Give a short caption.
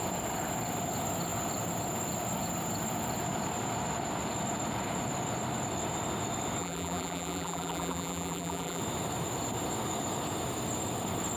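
Night insects, crickets, chirring steadily in a continuous high tone, with a fainter pulsing call repeating evenly beneath it.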